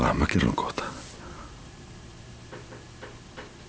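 A person's voice in the first second, then quiet with a few faint clicks.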